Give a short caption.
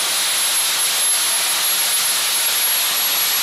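Small RC turbojet engine, about 70 lb of thrust, running steadily at power: a loud jet roar with a high turbine whine.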